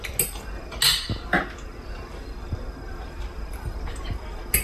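Knife and fork clinking and scraping on a ceramic plate while cutting into a piece of chicken: a few sharp clinks, the loudest about a second in.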